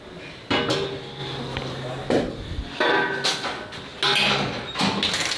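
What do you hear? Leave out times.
Weight plates on a barbell loaded for T-bar rows clanking through a set of reps.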